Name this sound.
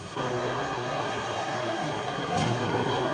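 car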